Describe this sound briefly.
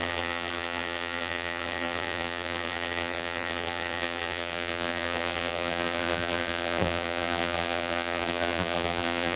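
DeWalt plunge track saw running along its guide rail, cutting through an MDF sheet with a dust extractor hose attached to the saw.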